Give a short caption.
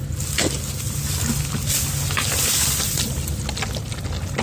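Muddy water sloshing and trickling as a woven basket is lifted out of a shallow, muddy rice-field ditch and streams water back into it.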